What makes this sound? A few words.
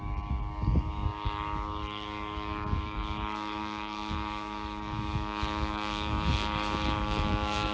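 model airplane engine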